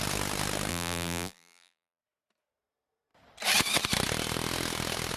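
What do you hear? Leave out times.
Cordless impact wrenches hammering on car wheel nuts in three bursts separated by silent cuts.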